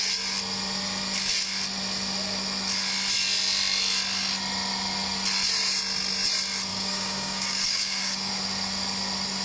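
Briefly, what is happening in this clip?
Surface grinder's abrasive wheel grinding a steel ring on the magnetic chuck, over a steady motor hum.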